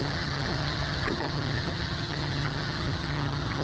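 Storm rain and wind making a steady loud hiss on the microphone, with a couple of sharp knocks about a second in and near the end.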